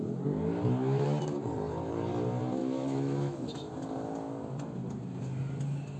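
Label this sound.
motorcycle traffic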